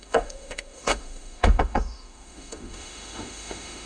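A handful of sharp knocks and clicks, the loudest and heaviest cluster about one and a half to two seconds in, then quiet handling noise.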